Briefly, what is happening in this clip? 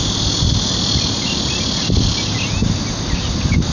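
Insects shrilling steadily in a high band.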